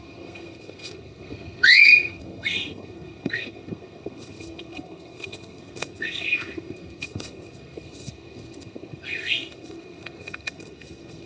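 Cockatiel calling: one loud, rising chirp about one and a half seconds in, then four softer short calls spread over the following seconds.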